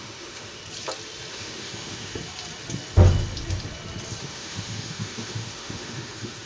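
Vegetable pakoras deep-frying in a pan of hot oil, sizzling steadily. About three seconds in, a loud thump and a burst of sizzle as another lump of batter goes into the oil.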